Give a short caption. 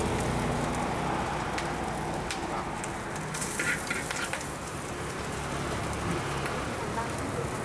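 Bánh xèo frying in hot oil in large steel woks over open fire: a steady, loud sizzle with shrimp and pork in the oil.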